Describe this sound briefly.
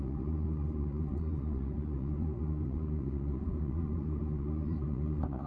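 Airliner cabin noise in flight: a steady drone of engines and rushing air.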